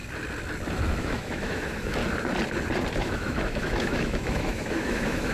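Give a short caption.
Mountain bike descending a dirt downhill trail: a steady rush of tyre and rolling noise with frequent sharp clicks and knocks from the bike rattling over bumps.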